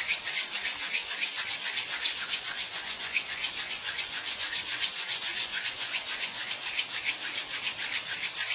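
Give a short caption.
Hand drill friction fire: a red osier spindle spun back and forth between the palms, grinding into a cedar hearth board, a dry scratchy wood-on-wood rubbing in a fast, even rhythm.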